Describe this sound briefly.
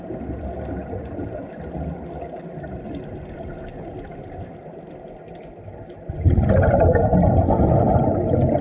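Scuba breathing heard underwater through a regulator.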